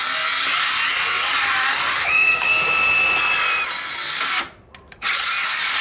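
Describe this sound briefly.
DeWalt 12V XTREME brushless 5-3/8-inch cordless circular saw running and crosscutting 2x4s, with a high whine and brief breaks between cuts.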